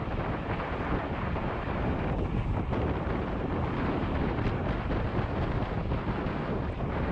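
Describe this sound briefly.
Loud, steady wind noise buffeting the microphone as an electric scooter is ridden at road speed.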